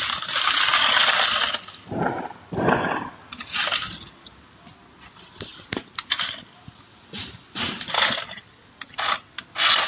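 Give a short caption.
Remote-control double-sided stunt toy car driven in short spurts: its small electric motors whir and its plastic wheels rattle and scrape on the paving.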